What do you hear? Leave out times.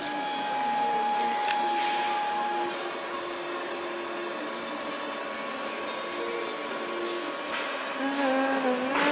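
CO2 laser cutting machine running while it cuts acrylic: a steady hissing machine noise.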